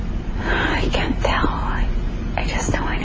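A woman whispering a few words, too faint to make out, over a low steady hum.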